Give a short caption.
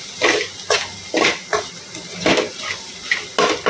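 A steel spoon scraping and knocking against a steel kadai in irregular strokes as egg, anchovies and grated coconut are stirred and dry-fried, over a steady sizzle.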